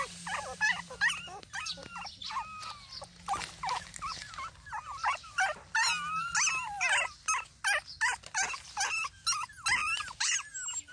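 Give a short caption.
Puppies whimpering and whining.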